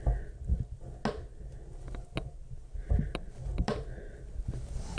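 Scattered sharp clicks and taps of a braided toilet supply line's nut being handled and threaded by hand onto the bottom of a metal bidet T-valve adapter, with soft handling rustle between them.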